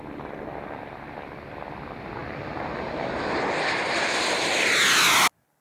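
Dassault nEUROn drone's Adour turbofan jet engine flying past low, growing steadily louder and higher-pitched as it approaches, then cutting off suddenly about five and a half seconds in.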